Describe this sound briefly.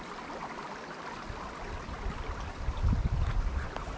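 Water running in a stream.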